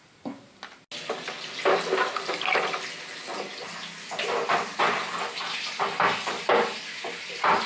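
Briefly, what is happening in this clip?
Liquid sloshing and splashing with irregular sharp knocks over a steady low hum.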